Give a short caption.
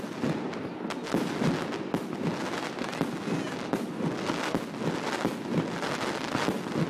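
Aerial fireworks display.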